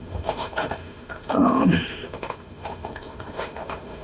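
Hands pressing a self-stick rhinestone strip onto a small round plastic piece: faint, scattered light clicks and taps of fingernails and plastic. A brief voice is heard about halfway through.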